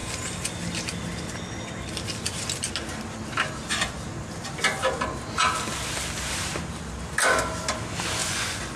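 Stainless steel worm-gear hose clamp being tightened around an exhaust pipe and heat shield with a flathead screwdriver: scattered small metallic clicks and taps, with a sharper clink about five and a half seconds in and the loudest one nearly seven and a half seconds in.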